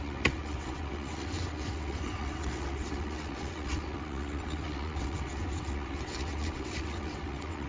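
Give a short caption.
Paper towel rubbing and wiping over a Buck Spitfire's anodized aluminium handle scale, a faint steady scuffing.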